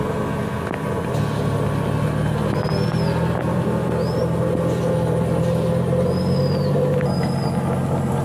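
Steady low mechanical hum from the home-made drum boat's electric motor driving it across the water, with a few sharp clicks and several short high chirps.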